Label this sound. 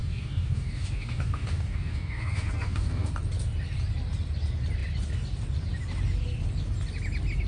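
duck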